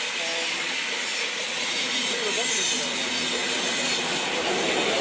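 ICE high-speed train passing at speed: a steady rush of wheels on rails and air, growing slightly louder.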